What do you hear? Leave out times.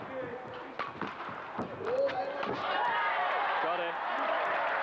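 A badminton rally.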